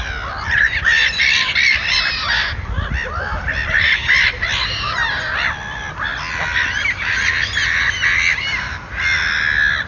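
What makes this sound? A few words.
gull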